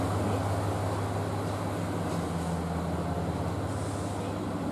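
Steady low hum of a KiHa 40 diesel railcar's engine idling while the train stands at the platform before departure, heard inside the passenger car.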